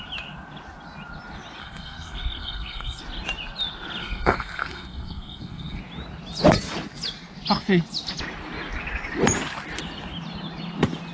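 Birds chirping and singing, with the sharp click of a golf club striking a ball off the tee about six and a half seconds in, the loudest sound. Two fainter sharp clicks follow a few seconds later.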